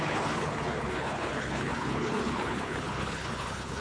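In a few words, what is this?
rooster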